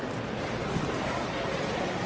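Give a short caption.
Background chatter of people in a large hall.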